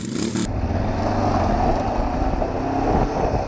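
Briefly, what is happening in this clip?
Kawasaki KLE 500 parallel-twin engine running while the motorcycle is ridden, with wind buffeting on the helmet camera's built-in microphone.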